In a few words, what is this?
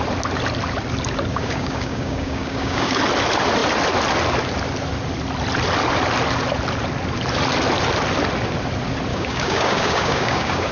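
water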